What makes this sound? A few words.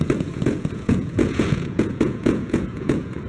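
fireworks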